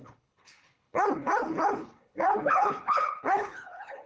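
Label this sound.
dog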